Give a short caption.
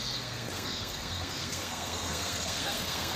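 Town street traffic: motor vehicles running, a steady hum of engines and road noise.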